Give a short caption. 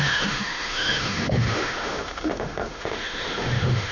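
Spinning reel's drag giving line to a hooked pollack.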